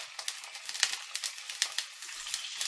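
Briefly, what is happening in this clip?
Cod loins sizzling in hot olive oil in a frying pan as they are seared: a steady hiss with many crackles and pops of spitting oil.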